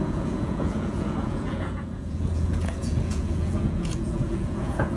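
Edinburgh tram (CAF Urbos 3) running along street track, heard from inside the car: a steady low rumble and hum that grows louder about two seconds in.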